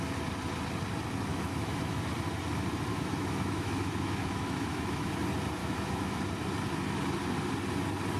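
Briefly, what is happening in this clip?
Engine of heavy road-construction machinery running steadily, a constant even drone with no change in speed.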